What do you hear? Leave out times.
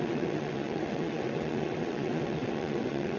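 A machine running with a steady, even drone that does not change.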